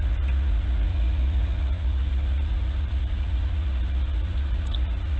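A loud, steady low hum with a faint hiss over it.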